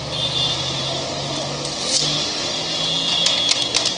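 A steady engine hum from a running vehicle or machine under outdoor crowd noise. Scattered hand claps begin near the end as a ribbon is cut.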